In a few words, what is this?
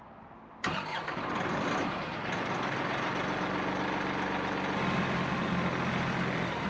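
loader engine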